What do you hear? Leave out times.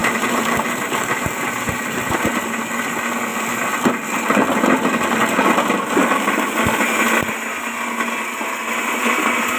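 JG 25 multi-purpose chopper-grinder, belt-driven by an electric motor, running at speed while grinding corn: a loud, steady whirring rush, with scattered sharp cracks as pieces are hit.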